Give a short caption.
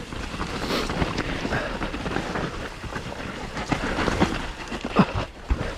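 Santa Cruz Bronson full-suspension mountain bike riding a dirt trail: tyres rumbling over the ground, the bike rattling and knocking over bumps, with wind buffeting the microphone.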